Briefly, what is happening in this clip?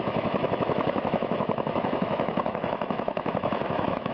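Boeing CH-47 Chinook tandem-rotor helicopter: the steady thrum of its twin rotors and turbine engines, in spliced recordings.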